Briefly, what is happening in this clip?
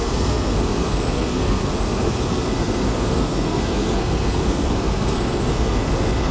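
Steady loud low rumble and hiss of plant machinery.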